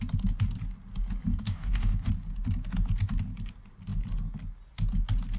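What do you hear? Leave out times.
Typing on a computer keyboard.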